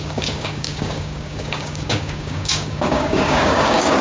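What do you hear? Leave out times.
Liquid poured from a bucket into a steaming vessel.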